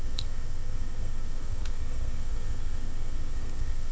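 Two small, sharp clicks, about a second and a half apart, from fingers handling a small circuit board and its broken slide switch, over a steady low hum.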